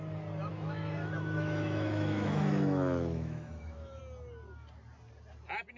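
A motor vehicle passing close by: its sound swells to a peak about two and a half seconds in, then falls in pitch and fades as it moves away. Voices are heard underneath.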